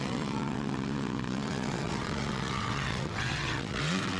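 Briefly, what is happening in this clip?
Several motocross dirt bike engines revving as the bikes race round the track. Their pitch rises and falls with the throttle.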